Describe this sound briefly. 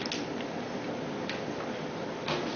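Wicker basket creaking and rustling, with irregular clicks and taps, as a kitten plays in and around it.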